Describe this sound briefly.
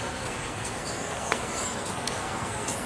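Steady vehicle rumble with a low hum, and a few faint clicks over it.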